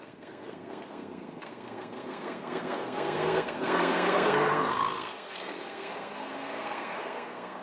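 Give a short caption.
A quad ATV's engine approaches, passes close by and fades away.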